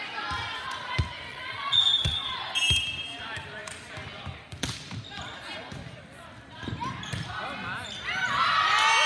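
Volleyball rally in a large gym: four sharp ball contacts over a few seconds, a couple of short high squeaks, and players calling out. Near the end, several girls' voices break into shouting and cheering as the point ends.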